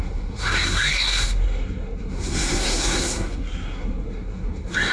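Puffs of breath blown through the water flow sensor of a fibre laser source: three noisy blasts about two seconds apart, the last the loudest. The blowing stands in for cooling water, to see whether the sensor sends its flow signal.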